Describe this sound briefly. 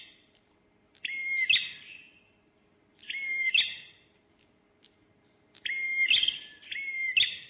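Ashy tailorbird (prenjak) calling fast and loud.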